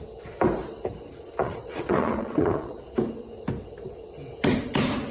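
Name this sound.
cordless driver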